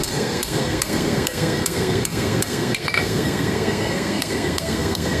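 Hand hammer striking a hot steel knife blade on an anvil. The blows are sharp and ringing, about two to three a second, with a pause of about a second just after the middle.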